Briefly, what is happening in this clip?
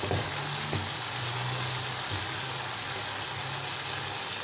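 Chicken, pepper and tomato sofrito sizzling gently in a non-stick frying pan while a silicone spatula stirs it.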